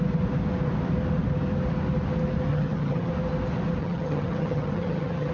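Steady, low city background rumble with a constant mid-pitched hum running through it.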